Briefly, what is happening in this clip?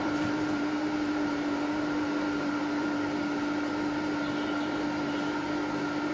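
Lathe's electric motor running with a steady, even hum: one strong constant tone with a fainter higher whine above it.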